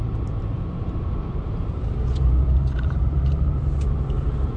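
Steady engine and road rumble inside a moving pickup truck's cab, getting somewhat louder about halfway through, with a few faint clicks.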